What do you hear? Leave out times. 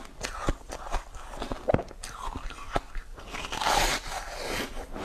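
Close-up biting and crunching of soft frozen foam ice: a dense run of crisp crackles and crunches.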